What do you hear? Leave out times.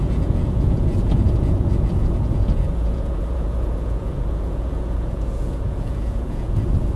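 Car driving, heard from inside the cabin through a windscreen-mounted dash cam: a steady low rumble of engine and tyre noise.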